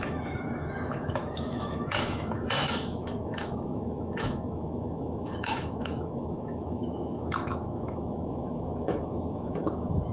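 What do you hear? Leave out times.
Scale-model front-loader garbage truck's lift arms and container being worked by hand, giving a dozen or so separate small clicks and clacks.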